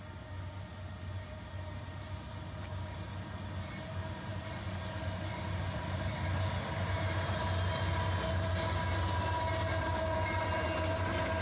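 Two Union Pacific GE AC4400CW diesel-electric locomotives, each with a 16-cylinder GE 7FDL engine, leading a loaded coal train. A low engine rumble with a steady high whine grows louder as the locomotives draw near and pass, and is loudest from about seven seconds in.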